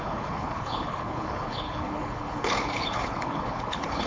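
A sharp metallic click about two and a half seconds in, followed by a few lighter clicks, as the new motorcycle footpeg and its small hardware are handled. Steady outdoor background noise runs under it, with a bird chirping briefly now and then.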